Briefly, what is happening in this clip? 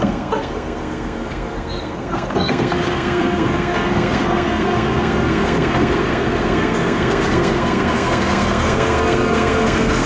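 Colour office photocopier making a copy: a short beep as Start is pressed, a couple of clicks.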